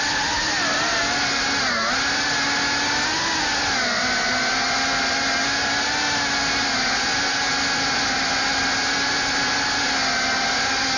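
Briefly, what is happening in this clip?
Brushless motors and ducted propellers of a GEPRC Cinelog 35 cinewhoop drone whining in flight, close up on the onboard camera's microphone. The pitch rises and falls constantly with the throttle.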